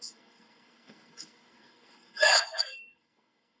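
Casafina ceramic plates being handled and set down, with a couple of faint clicks and then one loud double clatter about two and a half seconds in, followed by a brief ring.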